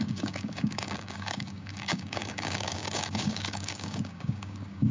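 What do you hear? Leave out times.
Packaging crinkling and tearing as a parcel is opened by hand: packing tape is peeled off a cardboard box, and plastic photocard sleeves and paper cards are handled, with scattered taps and clicks. There are two busy stretches of rustling with quieter handling between them.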